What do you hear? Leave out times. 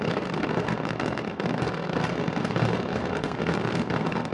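Daytime fireworks: a dense, unbroken barrage of rapid bangs and crackling from a ground-level battery of firecrackers and small shells.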